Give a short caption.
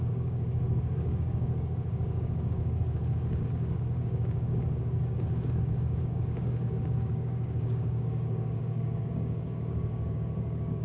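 Cummins ISL9 diesel engine and ZF Ecomat automatic transmission of a 2010 NABI 40-SFW transit bus, heard from on board.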